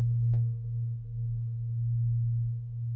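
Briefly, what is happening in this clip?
Concert marimba sustaining a single low note, played softly with yarn mallets. The note swells and ebbs several times.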